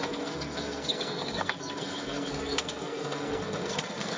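Tracked tank running as it climbs onto a minivan, its tracks clanking and the car's body creaking and crunching under it, over a steady engine tone.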